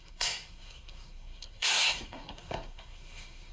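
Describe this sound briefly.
Handling noise from a Saker mini cordless chainsaw being turned over in the hands: scattered plastic clicks and knocks.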